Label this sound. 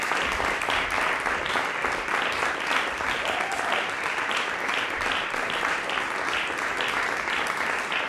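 audience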